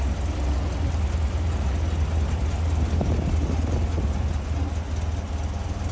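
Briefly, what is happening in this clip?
A 1914cc VW air-cooled flat-four engine with dual 44 IDF Weber carburetors running on a test stand, idling steadily.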